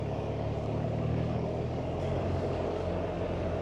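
BMW R1300GS boxer-twin engine running steadily at low road speed, heard faintly as a low, even hum.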